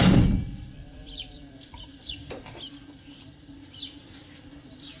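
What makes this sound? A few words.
thump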